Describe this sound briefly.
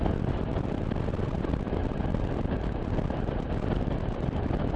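Suzuki Burgman 650 maxi-scooter cruising steadily along a country road: a constant rush of wind and road noise over the microphone, with its parallel-twin engine running underneath.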